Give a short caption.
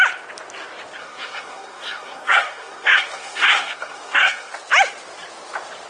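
Australian cattle dogs barking in play: short, sharp barks in uneven bursts, often two or three close together.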